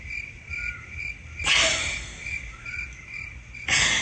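A faint, high chirp repeating about twice a second runs steadily in the background. About one and a half seconds in comes one short, loud, noisy sound, and a breathy sound begins near the end.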